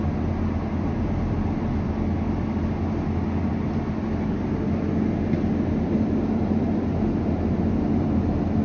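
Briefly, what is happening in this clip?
Scania K230UB bus's five-cylinder diesel engine and ZF gearbox running steadily as the bus drives along, heard from inside the passenger saloon with road noise.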